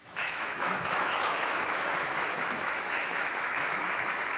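Audience applauding, starting a moment in and quickly rising to steady, even clapping.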